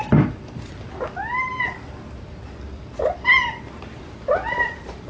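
Cats meowing four times, short calls that rise and fall in pitch, begging as a treat is held out to them. A sharp knock comes just after the first meow, the loudest sound, and a duller thump follows about four and a half seconds in.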